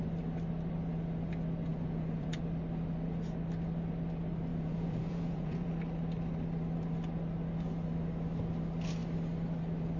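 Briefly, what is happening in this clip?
A steady low hum inside a car cabin, one unchanging tone with a faint rumble under it, and a few faint clicks and small knocks here and there.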